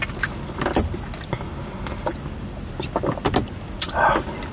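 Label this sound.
paper rustling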